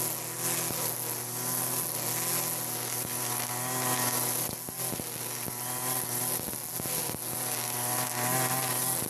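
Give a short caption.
Two-stroke brush cutter with a nylon-line trimmer head running at high speed and cutting grass, a steady buzz whose pitch dips and rises slightly as the line bites into the grass.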